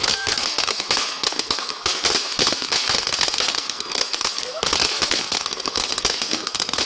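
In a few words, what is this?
firework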